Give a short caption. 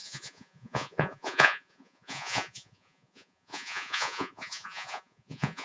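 Hockey card pack being opened by hand.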